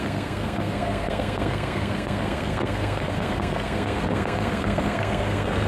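Crackle and hiss of an old film soundtrack with scattered irregular clicks and pops, the loudest about two and a half seconds in, over a steady low hum.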